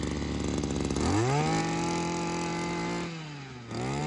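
Small 26cc petrol engine of a mini portable water pump running on a test start: it idles, is revved up about a second in and held high, eases back toward idle, then is revved up again near the end.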